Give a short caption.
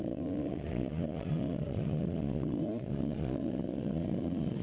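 Motocross bike engines running at low revs as the bikes roll slowly in a queue, the nearest one loudest, the revs wavering up and down a little.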